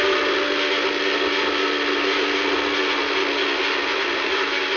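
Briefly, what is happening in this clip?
A 500-watt Sun-brand mixer grinder's motor running at full speed, its small dry-grinding jar powdering rock sugar: a loud, steady whine with a rushing grind.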